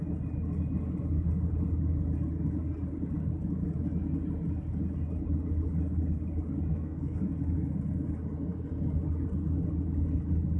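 Jet airliner cabin noise in flight: a steady low rumble of engines and rushing air heard from a seat by the window.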